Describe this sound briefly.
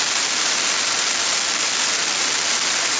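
Steady high hiss of air rushing past a camera mounted on a small plane in flight, unchanging throughout.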